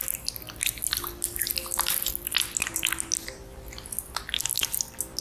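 Oil-slicked hands rubbing and pressing together, giving a quick, irregular run of wet, sticky clicks and smacks.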